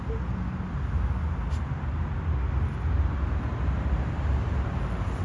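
Steady road traffic noise, a low rumble with no single event standing out.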